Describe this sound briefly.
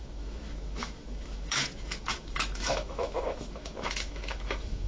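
Scattered clicks and taps of hard plastic and stainless steel as a child's giraffe-handled spoon and fork are handled in their hard plastic case, which is shut.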